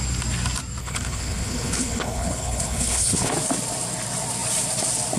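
Outdoor ambience: a thin, steady high tone and a faint hiss that swells about halfway through, with scattered small ticks and rustles.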